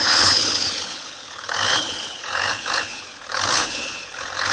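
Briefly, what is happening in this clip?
Engine revving in repeated short bursts over a steady running roar.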